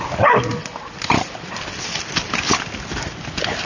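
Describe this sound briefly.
Pit bulls play-fighting.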